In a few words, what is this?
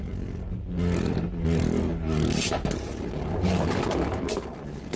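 spinning top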